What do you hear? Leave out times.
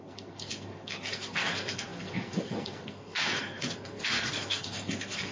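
Entlebucher Mountain Dog puppies scrabbling about on newspaper: scattered rustling, scratching and claw clicks.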